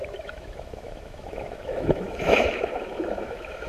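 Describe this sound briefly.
Muffled underwater sound of a camera held below the surface.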